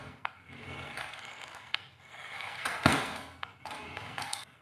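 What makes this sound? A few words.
RC toy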